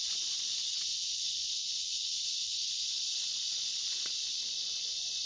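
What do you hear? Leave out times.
Dense chorus of rainforest insects: a steady, high, unbroken drone.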